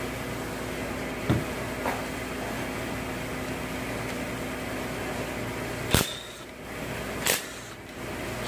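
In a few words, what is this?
engine block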